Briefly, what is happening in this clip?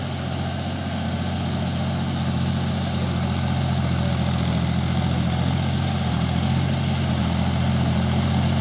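Diesel tractor engine running steadily under load as it drives a rotary tiller through flooded paddy mud.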